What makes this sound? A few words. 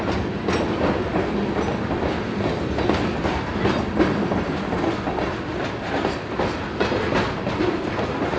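freight train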